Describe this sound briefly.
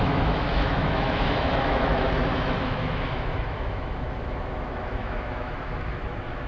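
Boeing 737-800's CFM56-7B turbofans at takeoff thrust on the takeoff roll. The sound builds steadily.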